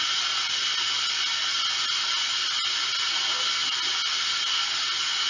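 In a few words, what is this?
hiss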